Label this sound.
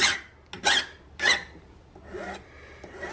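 metal file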